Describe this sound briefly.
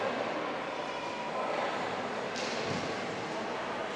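Echoing indoor ice rink during a hockey game: voices of spectators and players carrying through the hall, with a few sharp knocks of sticks, puck or bodies against the boards.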